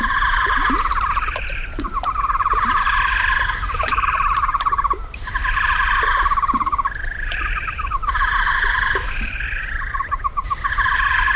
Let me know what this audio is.
Alien swamp
Alien ambience that resembles "swamp" sounds usually heard in works of fiction.
Made by modifying some of my recordings (crickets chirping and water lapping).
Aside from crickets, no other animal species were recorded to create this sound.
•Credit as Patrick Corrà
•Buy me a coffee